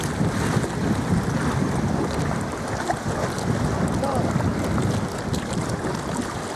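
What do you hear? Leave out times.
Steady wind buffeting the microphone, with choppy water lapping against a moored boat's hull.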